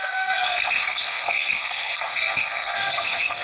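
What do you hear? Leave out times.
Common quail calling: a fast run of short, sharp call notes.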